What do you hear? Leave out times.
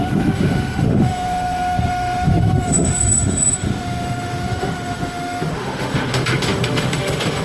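Chevrolet Silverado 3500HD's 6.6 L V8 turbo diesel engine running.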